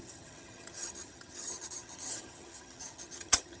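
Graphite pencil scratching lightly across drawing paper in a series of sketching strokes, with one sharp click about three and a half seconds in.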